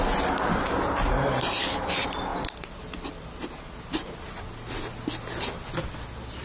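Scuffing and rubbing handling noise from a handheld camera being carried, louder for the first few seconds. One sharp click comes about two and a half seconds in, followed by fainter scattered ticks.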